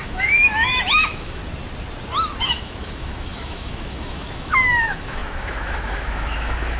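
European starling calling: short slurred whistles that rise and bend in pitch, in a quick cluster in the first second and a half, a few more near three seconds, and one falling whistle about five seconds in.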